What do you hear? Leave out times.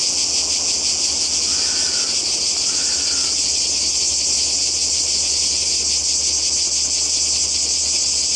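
Cicadas buzzing in a dense, steady, shrill chorus.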